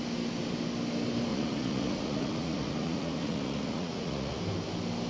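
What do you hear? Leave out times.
A steady mechanical hum with a constant low drone and a wash of noise.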